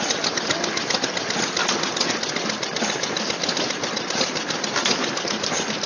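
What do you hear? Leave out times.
Small vintage stationary engines running: a quick, light, even clatter of ticks.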